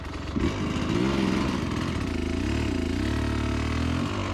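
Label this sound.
motorcycle engine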